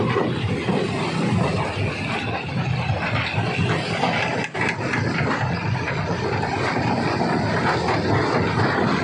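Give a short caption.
Stone crusher running and crushing rock: a dense, continuous rumble and clatter of many small impacts.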